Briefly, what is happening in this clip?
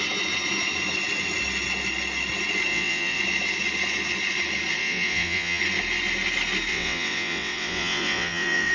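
Band saw running and cutting through the fin of a 3D-printed plastic model shark.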